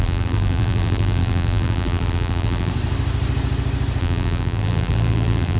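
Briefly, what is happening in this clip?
Harley-Davidson Iron 883's air-cooled V-twin engine started from a newly wired push-button ignition switch.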